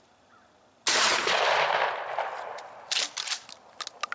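A single shotgun shot about a second in: a loud, sharp report with a tail that rolls away over more than a second. The shot misses high, going right over the deer's back. A quick series of sharp clicks and knocks follows near the end.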